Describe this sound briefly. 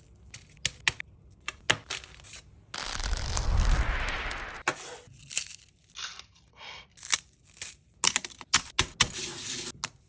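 Stone pestle crushing and grinding dry, crumbly material in a stone mortar: a run of sharp cracks and gritty scrapes.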